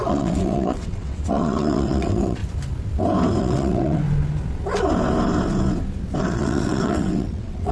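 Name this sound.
cat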